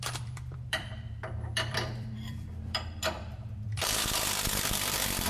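A few light metal clicks, then a cordless impact wrench hammers for about a second and a half near the end, breaking loose the lower shock-mount bolt.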